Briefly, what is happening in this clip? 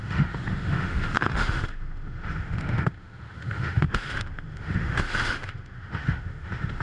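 Whitewater of a flooded river rushing and crashing around a kayak being paddled through rapids: a loud, continuous churning rush with repeated surging splashes.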